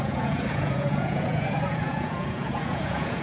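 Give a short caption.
Busy street ambience: motor traffic running steadily with background voices of people talking.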